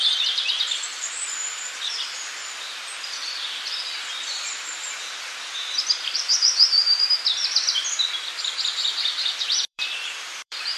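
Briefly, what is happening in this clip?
Small birds chirping and singing in short, varied phrases over a steady background hiss.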